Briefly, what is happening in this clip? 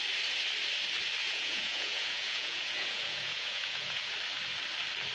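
Steady hiss of rain on a wet city street.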